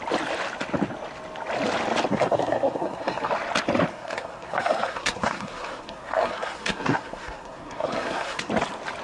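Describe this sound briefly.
Wading footsteps in lake water, each step dragged sideways to make a swirling slosh, imitating a cow moose moving through deeper water.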